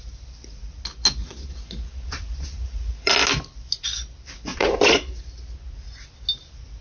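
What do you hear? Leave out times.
Hammer tapping a steel pin punch to drive the pivot pin out of an old double hole punch.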